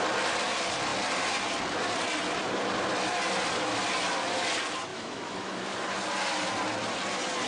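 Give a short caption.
A pack of NASCAR Craftsman Truck Series race trucks running flat out on the track, their V8 engines sounding together in a loud, steady drone.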